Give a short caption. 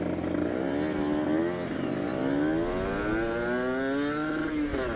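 Kawasaki Ninja RR two-stroke engine through an ABRT20 aftermarket exhaust, accelerating hard. Its pitch climbs with the revs and drops sharply at three gear changes.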